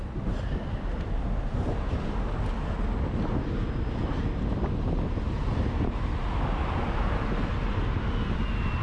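Wind rushing over the microphone on a moving bicycle, with city street traffic running underneath.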